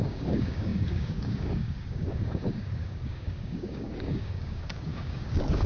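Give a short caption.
Wind rushing over a ski camera's microphone during a fast run down a snowy slope, with skis hissing through soft snow in swells as they turn.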